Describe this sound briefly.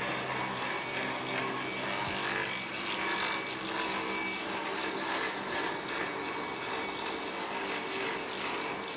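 Motor-driven grinding wheel running steadily, with a dense scraping hiss as a steel engine cylinder sleeve is held against the spinning wheel.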